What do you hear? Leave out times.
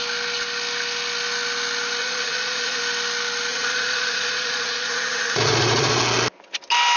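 A bandsaw runs faintly and steadily, cutting a small wooden chess knight.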